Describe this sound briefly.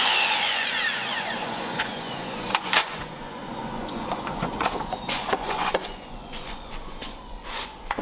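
Festool KAPEX sliding miter saw's motor and blade running at full speed.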